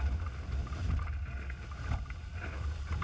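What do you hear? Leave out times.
F18 sailing catamaran running fast through chop: heavy wind rumble on the boat-mounted camera's microphone over the rush and hiss of the hulls and spray cutting through the water. The sound is loud and continuous, rising and falling with the gusts and waves.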